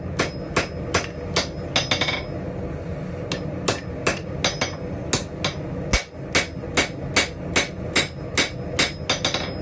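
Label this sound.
hammer on anvil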